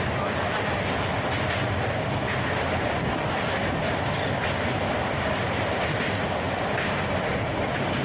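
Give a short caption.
Passenger train crossing a steel truss bridge, heard from the open coach door: a loud, steady rumble of wheels on the rails with scattered clacks.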